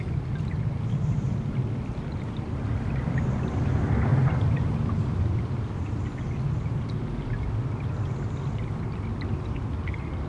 Foundry Ln, Newcastle upon Tyne, UK - Under the bridge, Byker Bank
Walking Festival of Sound
13 October 2019
Under the bridge
Stereo recording (L track DPA4060 omni microphone; R track Aquarian 2 hydrophone), Sound Devices MixPre6
Location
Riverside footpath by the Ouseburn as it passes below the road at Byker Bank
Byker Bank
Newcastle upon Tyne NE6 1LN
54.973393, -1.590369
North East England, England, United Kingdom, 13 October 2019